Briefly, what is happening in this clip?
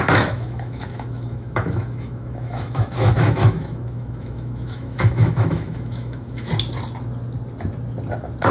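Chef's knife cutting up a raw whole chicken on a wooden cutting board: irregular sharp knocks of the blade hitting the board as it goes through the joints.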